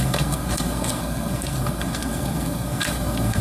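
Otterbox Commuter phone case being handled: its silicone inner sleeve pulled out of the hard plastic outer shell, giving a few light clicks and rubbing, the sharpest click about three seconds in.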